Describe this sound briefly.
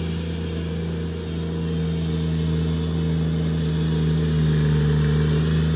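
Ventrac 4500Y compact tractor's turbocharged diesel engine running steadily, its note wavering a little in pitch and growing gradually louder as the machine comes closer across the slope.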